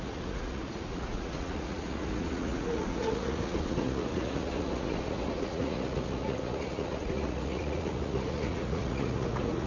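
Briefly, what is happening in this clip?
Steady low rumbling background noise outdoors.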